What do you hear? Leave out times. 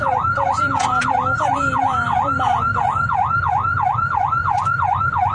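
Emergency vehicle siren in a fast yelp.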